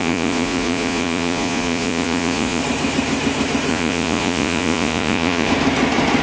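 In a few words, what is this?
paint sprayer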